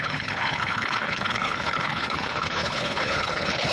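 Small battery-powered toy truck driving over rough pavement: its little electric motor whines steadily under the noise of its plastic wheels rolling, with one sharp knock near the end.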